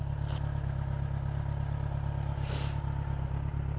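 Kawasaki Z900's inline-four engine idling steadily while the motorcycle stands parked, with a short hiss about three seconds in.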